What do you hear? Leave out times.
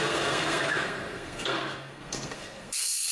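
Small metal lathe running with a steady whine, turning a long thin clamp screw.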